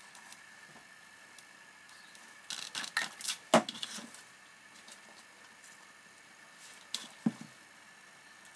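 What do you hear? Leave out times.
Handling noises of a leather boot and lining pieces being worked by hand on a workbench.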